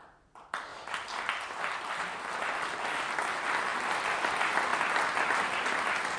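Audience applauding: a couple of single claps about half a second in, then steady applause from a large crowd that builds and holds.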